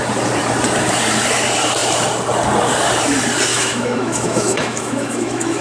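Handling noise from gloved hands moving a plastic washer drain pump and its wires, over a steady low hum, with one sharp click about three-quarters of the way through.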